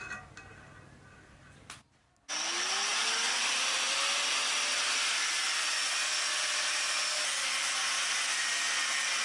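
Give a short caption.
A few faint clicks and taps.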